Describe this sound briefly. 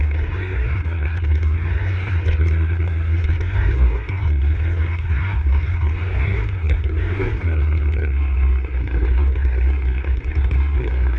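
Enduro dirt bike engine running continuously and revving up and down with the throttle, heard from a camera mounted on the bike, over a constant deep rumble.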